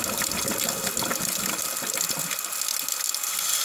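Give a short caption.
Underwater reef ambience.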